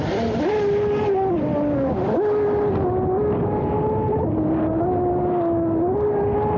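RC F1 outboard racing boat's brushless electric motor whining as the boat runs across the water, heard from a camera mounted on the hull. The pitch steps up and down several times with the throttle, over a constant rush of water against the hull.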